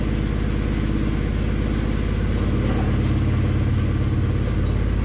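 Hyundai Excel track car's four-cylinder engine idling steadily after its first start on the newly relocated battery and rewired starter and fuse-box feeds.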